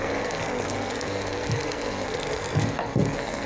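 Onion-tomato masala frying in oil in a pan: a steady sizzle as chopped mushrooms are tipped in, with two light knocks a little after two and a half seconds in.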